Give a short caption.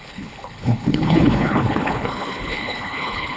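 A scuba diver breathing underwater through a regulator.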